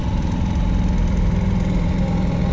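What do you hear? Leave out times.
An engine idling steadily: a loud, even low hum with a fixed pitch.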